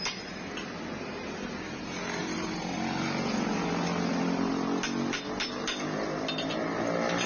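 Hammer strikes on metal at the motorcycle's steering stem as the steering head bearing is knocked into place, a few sharp blows at the start and another run of them about four and a half to five and a half seconds in. From about half a second in, a motorcycle engine runs underneath, its pitch rising and falling.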